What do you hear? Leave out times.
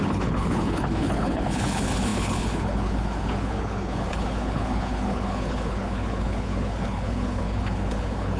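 Heavy diesel earthmoving machinery running, a deep steady engine drone that slowly grows quieter.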